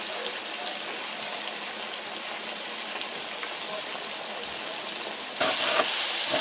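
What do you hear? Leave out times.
Flour-coated butterfish fillets sizzling steadily in hot oil in a frying pan, with occasional light clicks of metal spoons against the pan as the fried fillets are lifted out.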